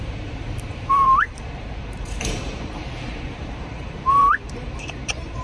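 A person whistling loudly: two held notes that sweep sharply upward, about three seconds apart, then a shorter rising whistle near the end.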